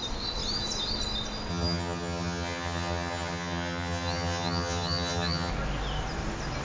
Soundscapes > Nature
20250312 Collserola Mallblava People Pleasant
People, Mallblava, Collserola, Pleasant